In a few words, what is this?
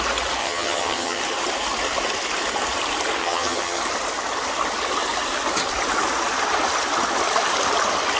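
stream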